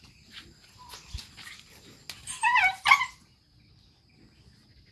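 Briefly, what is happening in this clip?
A dog yelping and whining in short cries during rough play-wrestling with a young macaque.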